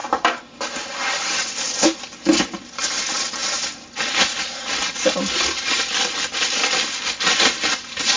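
Plastic bubble wrap and packing paper crinkling and rustling as a glass bottle is pulled from its wrapping by hand. A few sharp taps come in the first couple of seconds, then dense, continuous crinkling.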